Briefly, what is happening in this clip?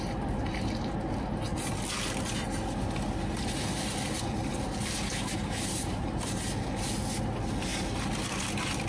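Steady low hum of a car idling, heard inside the cabin, with a person chewing and a paper sandwich wrapper rustling and crinkling at intervals.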